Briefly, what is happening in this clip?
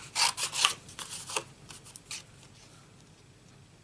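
Small scissors cutting around a stamped flower image in paper: runs of quick crisp snips, with pauses as the paper is turned, and the light rustle of the sheet being handled.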